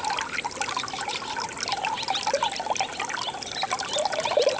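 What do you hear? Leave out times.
Shallow brook babbling over stones: a steady trickle of running water with many small gurgles.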